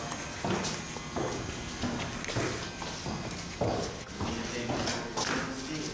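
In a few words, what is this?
footsteps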